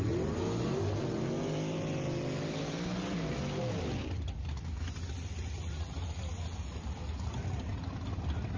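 A drag car's engine revving hard, its pitch climbing for about four seconds before it drops away, then a steady low engine rumble.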